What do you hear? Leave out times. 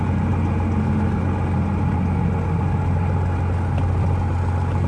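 Light airplane's engine and propeller running at low power, heard from inside the cabin during the landing rollout and taxi.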